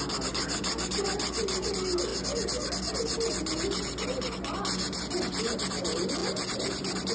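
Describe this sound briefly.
Broad chisel tip of a dual-tip art marker rubbed rapidly back and forth over paper, a steady scratchy rubbing of quick strokes.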